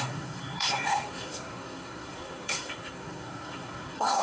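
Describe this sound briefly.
Metal utensil clinking against a stainless steel pot of grated pumpkin and jaggery: four separate clinks.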